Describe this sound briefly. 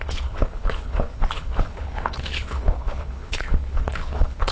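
Close-miked chewing of a mouthful of chicken biryani rice eaten by hand: a dense, irregular run of wet mouth clicks and lip smacks. A steady low hum lies underneath.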